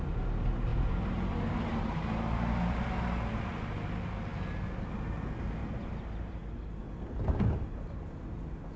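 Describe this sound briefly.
Light-rail trams.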